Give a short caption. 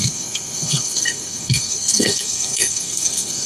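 Digging in dry soil with a short hand tool: irregular scrapes, knocks and crumbling clods.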